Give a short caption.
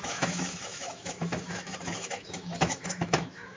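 Spatula scraping and clicking against a metal wok while stirring thick sauce, with a faint low note that comes and goes underneath.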